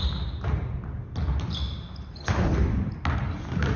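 A basketball bouncing on a gym floor as a player dribbles and drives in a one-on-one, with a few sharp bounces at uneven intervals. Short high sneaker squeaks and footfalls on the floor come with the cuts.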